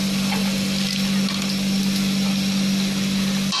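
Rice-flour and peanut batter (peyek) frying in hot oil in a wok, a steady sizzle, with a few faint clinks of a metal ladle and strainer. A constant low hum runs underneath.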